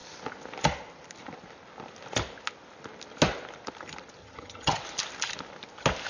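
Sharp wooden knocks and cracks, like wood being chopped: a solid chop every second or so, lighter cracks between, and a busier stretch of crackling near the end.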